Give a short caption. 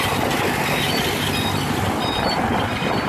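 Motor scooter riding along a road: the engine running steadily under wind and tyre noise.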